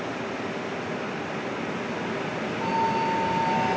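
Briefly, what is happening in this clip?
Suburban electric multiple-unit train pulling into a station platform.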